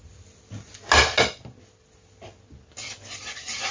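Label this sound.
whisk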